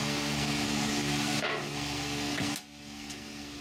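A couple of short clicks and knocks from the steel parts of a desktop computer case being handled, over a steady background hum and hiss that drops away suddenly a little under three seconds in.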